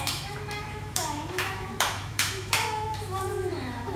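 Hand claps: about eight sharp claps at an uneven pace, over faint children's voices.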